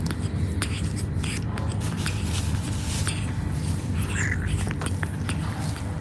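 Baby monkey sucking milk from a plastic feeding bottle: small wet sucking clicks at an uneven pace over a low hum.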